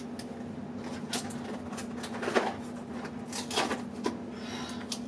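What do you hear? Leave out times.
Steady hum of a 30-odd-year-old air-conditioning unit, with several sharp knocks and clatters from things being handled in a kitchen.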